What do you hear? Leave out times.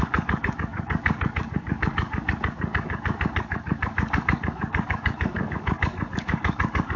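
Small wooden fishing boat's engine running with a steady, rapid chugging.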